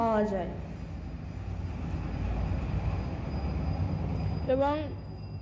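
A loud rumbling noise lasting about four seconds, swelling toward the middle and easing off, with no clear pitch or rhythm.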